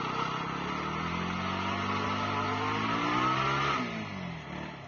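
Bajaj Pulsar NS 160's single-cylinder engine revving hard, its pitch climbing steadily for about four seconds, then dropping away as the throttle comes off.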